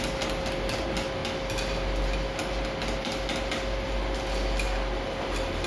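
Hand whisk scraping and clicking irregularly against a glass bowl while folding whipped cream into melted chocolate, over a steady background hum.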